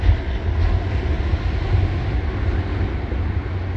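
Ocean surf washing onto the beach as a steady noisy hiss, under a heavy, uneven low rumble of wind buffeting the microphone.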